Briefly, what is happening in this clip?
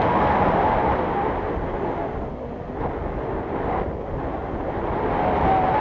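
Wind rushing and buffeting over the microphone of a pole-held GoPro in flight under a tandem paraglider. A steady rumble with a thin, wavering whistle that comes and goes.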